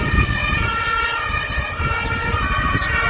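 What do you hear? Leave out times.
Two-tone emergency vehicle siren, alternating evenly between a high note and a lower note and growing louder, over a low outdoor rumble.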